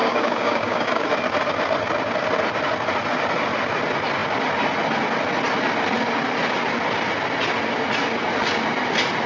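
Class 70 diesel locomotive and its train of hopper wagons running past at speed, a loud steady rumble of engine and wheels on rail. In the last couple of seconds the wagon wheels clatter over rail joints, about two clicks a second.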